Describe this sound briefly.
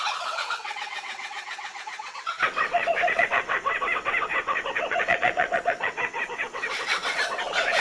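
Laughing kookaburras calling: a rapid, cackling, laugh-like call that rises and falls in long rolling passages.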